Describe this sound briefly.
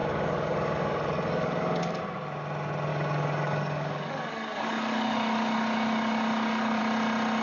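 A few sharp metal knocks.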